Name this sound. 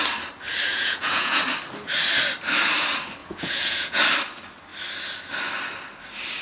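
breathing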